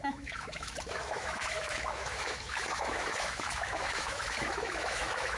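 Shallow floodwater splashing and sloshing as someone wades through it in rubber boots, a run of irregular splashy steps that eases off just before the end.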